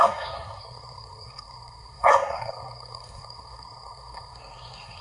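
A dog barking twice, single sharp barks about two seconds apart.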